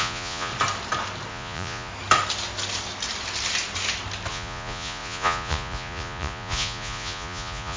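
Block of parmesan rubbed against a handheld flat grater, making irregular rasping scrapes with light clicks and taps of the grater.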